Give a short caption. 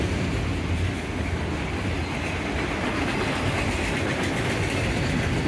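Freight train of autorack cars rolling past at speed: a steady rumble with the clatter of wheels over rail joints.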